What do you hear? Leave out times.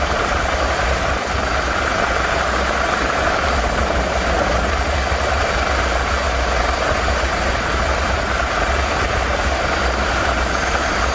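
Steady helicopter engine and rotor noise heard from aboard the helicopter.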